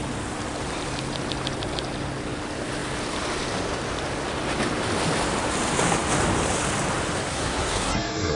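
Sea surf breaking and washing over rock jetty blocks, a steady rushing wash that swells a little midway.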